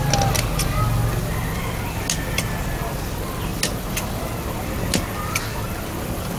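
A few sharp, brief clicks about a second and a half apart over a faint steady hum, from scissors and hands at work on a cloth shirt on a tabletop.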